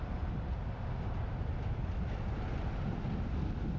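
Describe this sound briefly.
Vehicle driving along a dirt road: steady road and tyre noise with wind buffeting the microphone.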